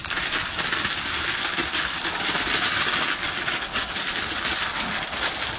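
Zip-top plastic bag crinkling and rustling steadily as fish fillets are shaken in it with dry fish-fry batter mix.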